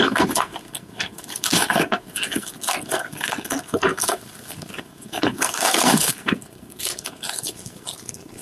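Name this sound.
cling film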